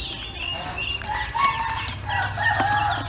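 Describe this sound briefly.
Pekin ducklings peeping constantly in short, high chirps as they feed.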